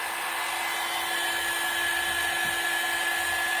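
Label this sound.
hair dryer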